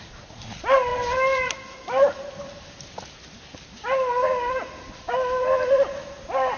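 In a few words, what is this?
dog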